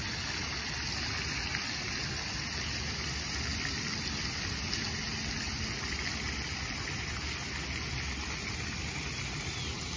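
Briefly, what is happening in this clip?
Steady rain falling on foliage, wet paving and a pond, an even hiss of water.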